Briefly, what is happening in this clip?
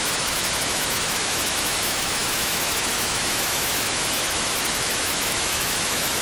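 Steady hiss of static from an RTL-SDR receiver's FM-demodulated audio, tuned to 435.7 MHz. The hiss is strongest in the upper range and does not change.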